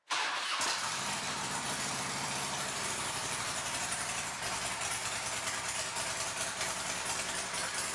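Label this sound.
motorcycle engine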